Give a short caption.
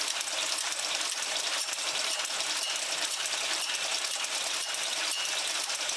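Automatic incense-stick (agarbatti) making machine running at speed: a dense, rapid mechanical clatter of feeding and extruding sticks.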